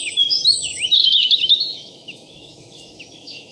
Monte Morello, Viale Giuseppe Pescetti, Sesto Fiorentino FI, Italia - Monte Morello
Soundscape recorded on a late winter afternoon in the woods of Monte Morello, a green area north of Florence.
The sunny and hot (considering the time of the year) day encourages different birds to sing and leave their sonic trace in this nice relaxing place.
Recorded with a Zoom H6 and Sennheiser MKE600.